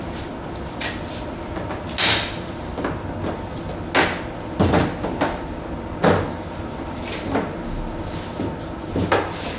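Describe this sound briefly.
A metal gingerbread-man cutter knocks against a stainless-steel worktop as shapes are stamped out of rolled gingerbread dough. There are several sharp knocks.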